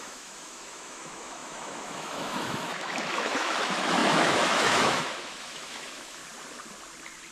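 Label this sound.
ocean waves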